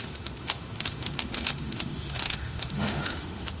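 Plastic 3x3 Rubik's cube being turned by hand: an irregular run of sharp clicks and clacks as the layers are twisted.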